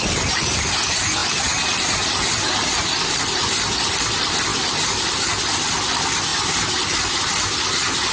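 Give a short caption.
High-speed paper cup forming machine running: a fast, even clatter of mechanical clicks from its turret and forming stations.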